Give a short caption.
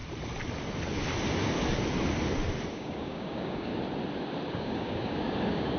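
Wind buffeting the microphone over the low wash of small surf.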